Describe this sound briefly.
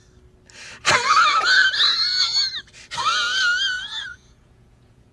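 High-pitched wheezing wails: a few short squeals.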